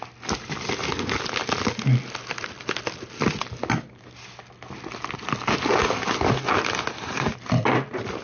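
Plastic bubble-lined mailer crinkling and rustling as hands peel it open around a shrink-wrapped DVD case. The crackling is irregular, with a short lull about three and a half seconds in and louder crinkles after.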